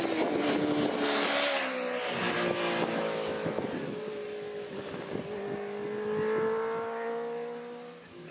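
Honda CBR650F's inline-four engine on a flyby: the exhaust note drops in pitch as the bike passes, about a second in, then rises steadily as it accelerates away and fades. Wind buffets the microphone throughout.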